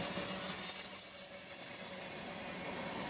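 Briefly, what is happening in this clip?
Freight cars of a passing train rolling by at speed: a continuous loud rumble and rattle of steel wheels on the rails.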